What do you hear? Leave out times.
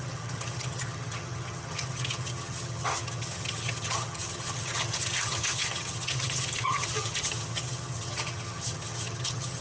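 Chihuahua puppies playing and scuffling.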